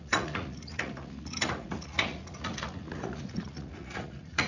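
Steel C-clamp being worked on aluminium plating: a handful of sharp metal knocks and clanks at irregular intervals, with the scrape and rattle of the clamp screw between them.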